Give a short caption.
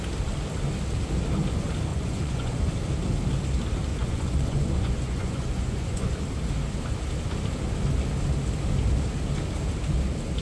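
Heavy rain pouring steadily, with a deep low rumble underneath throughout.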